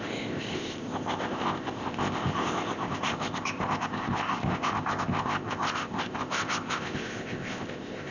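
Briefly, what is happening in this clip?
Paper towels rustling and paintbrushes scratching on ceramic mugs and a paint palette, in two dense spells of scratching.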